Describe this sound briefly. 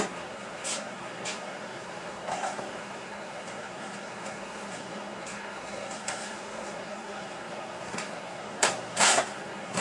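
MIG welder humming steadily while switched on between welds, with a few scattered sharp ticks.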